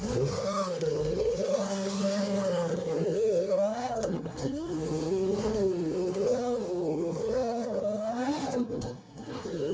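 Brushless motors and propellers of a 5-inch freestyle FPV quadcopter, heard from its onboard camera: a whine whose pitch rises and falls with the throttle. It swoops up sharply and drops away about four seconds in, and again near nine seconds, where it briefly goes quieter before climbing back.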